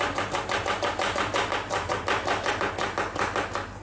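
Kitchen knife rapidly chopping red onion on a cutting board, an even run of about six or seven strokes a second that stops shortly before the end.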